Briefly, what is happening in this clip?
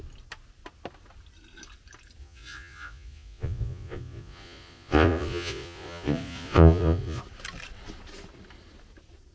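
Scattered knocks, scrapes and rustles of gloved hands handling a furnace inducer blower assembly and its cabinet parts.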